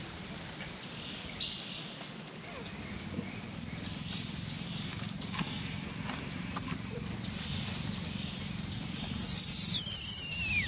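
A baby macaque gives one loud, shrill scream near the end, falling steeply in pitch over about a second and a half.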